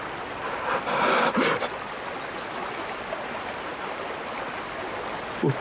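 A man's sharp, breathy gasp about one and a half seconds in, then near the end a brief grunt falling in pitch, over a faint steady outdoor background.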